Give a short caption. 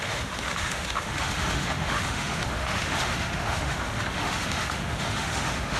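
Shallow seawater splashing and lapping as a person wades out through it, with many small irregular splashes over a steady low wind rumble on the microphone.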